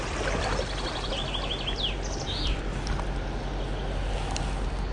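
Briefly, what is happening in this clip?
Steady rush of river water flowing over stones.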